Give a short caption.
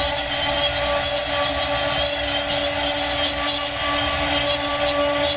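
Four high-speed spindles of a CNC router running together with a steady, several-toned whine while their bits carve relief patterns into wooden panels, over a rough cutting noise.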